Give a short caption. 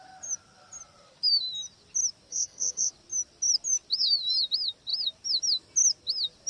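Red avadavat (strawberry finch) singing: rapid phrases of thin, high chirps and short slurred whistles, some falling and some rising.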